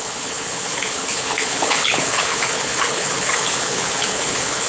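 Frying pan sizzling: a steady hiss with scattered small crackles and pops.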